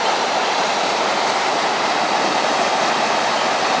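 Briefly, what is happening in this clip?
Steady outdoor background rush with a faint high hiss above it and no distinct events.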